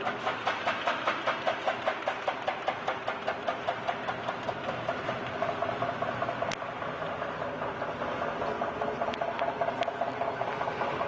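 MKS-KT99 wavy-cut potato chip slicing machine running: a steady motor hum with a rhythmic clatter about four times a second. About halfway through it settles into a smoother, steadier hum, with a couple of sharp clicks.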